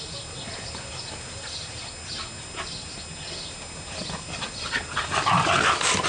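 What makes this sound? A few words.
dog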